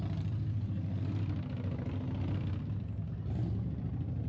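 Harley-Davidson V-twin motorcycle engines running steadily at low revs.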